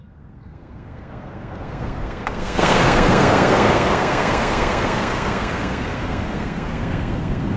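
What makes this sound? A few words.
ocean waves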